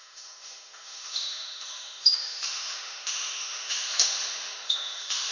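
Table tennis rally: the plastic ball striking the table and the players' rubber-faced bats in turn, each hit a sharp ringing tock with a short echo, about two to three hits a second. It starts with the serve and grows louder as the rally builds.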